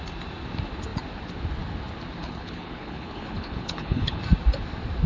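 Irregular keystrokes on a computer keyboard and mouse clicks over a steady faint hiss, the clicks coming thicker and louder in the second half.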